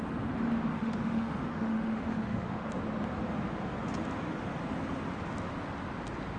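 Street traffic noise: a steady wash from passing cars, with a vehicle's hum fading away over the first few seconds. The sound cuts off abruptly near the end.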